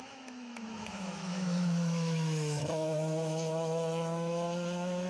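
Rally car engine running hard: its note falls about half a second in, then holds a loud, steady pitch as the car comes through, with one sharp click a little past halfway.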